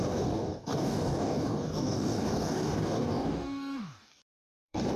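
Hot-air balloon propane burner firing in long, loud blasts. About three and a half seconds in, the blast dies away with a falling whistle as the valve shuts. After half a second of total silence, the burner is firing again.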